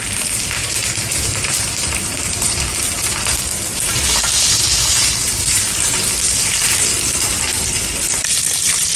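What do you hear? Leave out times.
Sea bream fillet frying in olive oil in a stainless pan, a steady sizzle with fine crackling.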